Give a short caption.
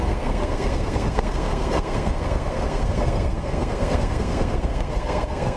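Racing go-kart at full speed on a kart-mounted camera.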